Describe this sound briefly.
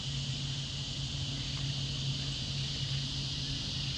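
Steady chorus of insects, crickets or cicadas, shrilling without a break.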